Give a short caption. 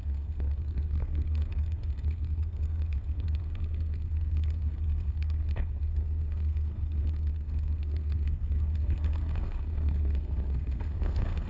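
Off-road vehicle driving on a rough dirt track: a steady low rumble, with scattered knocks and rattles as it goes over bumps.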